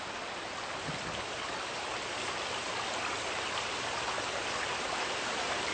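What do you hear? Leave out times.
Steady rush of a small stream's flowing water, slowly growing louder.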